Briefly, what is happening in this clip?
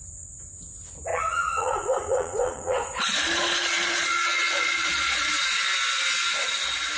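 Cordless power saw cutting into the wooden floor edge of an old trailer.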